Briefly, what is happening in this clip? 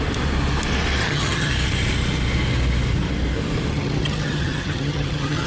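Wind rumble and tyre noise from a Tazer Mini electric scooter being ridden, with passing car traffic.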